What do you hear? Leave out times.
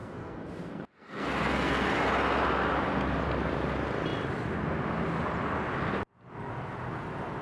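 Road traffic noise with motor vehicles passing, heard as several short ambient clips that each cut off abruptly.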